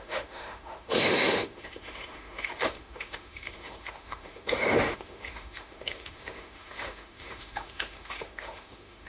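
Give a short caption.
Close-miked eating.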